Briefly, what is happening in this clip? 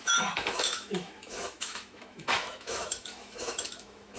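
Metal spoons clinking and scraping against glass cups of corn soup, with three sharper clinks spread through.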